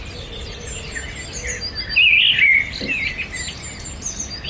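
Several birds chirping and twittering, busiest about two seconds in, over a faint steady background.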